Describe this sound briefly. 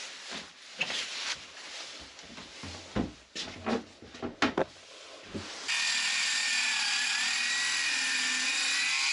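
Knocks and clicks as a wooden web frame is clamped in a steel bench vise.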